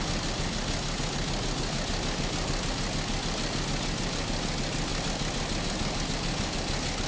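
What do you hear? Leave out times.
Lässer MD5 schiffli embroidery machine, driven by a retrofitted servo system, stitching at 400 rpm: a loud, steady mechanical clatter of its needle row.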